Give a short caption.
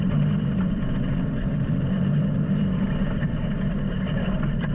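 Can-Am Maverick X3 XRS Max UTV's turbocharged three-cylinder engine running steadily under load while driving on sand.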